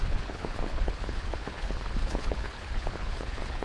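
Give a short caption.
Heavy tropical rain falling on dense rainforest foliage and a wet dirt trail: a steady hiss with many close, irregular drop impacts.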